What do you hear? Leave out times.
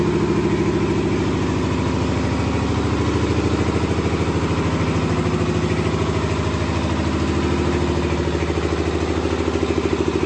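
Small single-cylinder stationary diesel engine running steadily.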